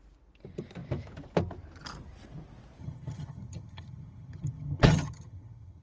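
Car interior with a low steady rumble and a few small clicks and knocks, then a car door shut with one heavy thump about four and a half seconds in.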